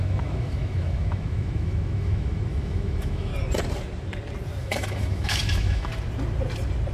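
Tennis racket strings striking a ball with one sharp pop about halfway through, followed a second or two later by fainter knocks as the ball is returned and bounces on the hard court, over a steady low rumble.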